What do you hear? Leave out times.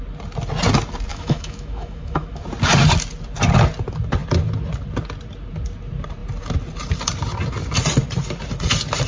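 Handling food packaging on a kitchen counter: a cardboard box of frozen breaded fish fillets is opened and handled, and the hard fillets are laid one by one on a parchment-lined baking tray. Many scattered clacks and taps, with a few stretches of rustling.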